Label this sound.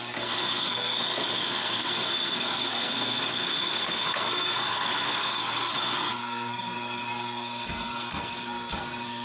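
coffee grinder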